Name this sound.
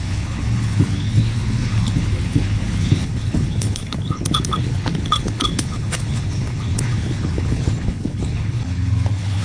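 camping cot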